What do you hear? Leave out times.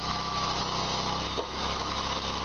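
Small engine of a compact firewood processor running steadily under load as logs are sawn and split, with a few sharp knocks of wood scattered through it.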